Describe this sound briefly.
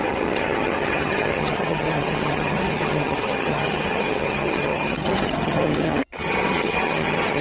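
Steady whirring of an aeration blower or air pump running on biofloc fish tanks, with faint voices in the background.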